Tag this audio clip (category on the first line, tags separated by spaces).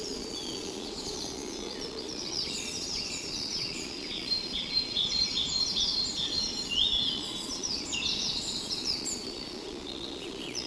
Soundscapes > Nature
alice-holt-forest artistic-intervention data-to-sound field-recording modified-soundscape nature phenological-recording raspberry-pi sound-installation soundscape weather-data